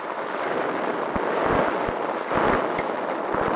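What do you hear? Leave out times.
Wind rushing over a high-power rocket's onboard camera as it falls: a steady rushing noise on the microphone, broken by frequent irregular low buffeting thumps.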